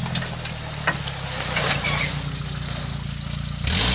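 Suzuki Vitara 4x4's engine running low and steady at crawling speed, with scattered sharp clicks and knocks. Near the end the sound jumps to a louder engine with a strong hiss of the tyres splashing through muddy water.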